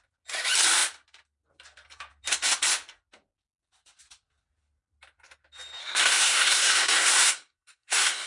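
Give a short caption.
Cordless impact driver hammering in about ten short bursts.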